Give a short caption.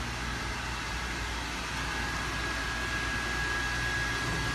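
Steady machinery hum in a boat's engine compartment.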